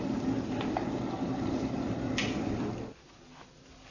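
Shredded meat floss (abon) frying in oil in a large metal wok while being stirred, with a few short clinks and scrapes of the spatula, the loudest about two and a half seconds in. The frying noise cuts off suddenly a little after three seconds.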